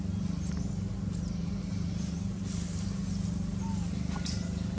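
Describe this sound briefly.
A steady low drone like a running engine, with a few faint clicks and high chirps over it.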